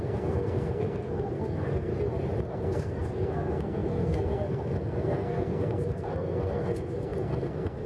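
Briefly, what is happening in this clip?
Jet airliner cabin noise heard from a window seat over the wing on landing: a steady rumble of engines and airflow with a constant hum.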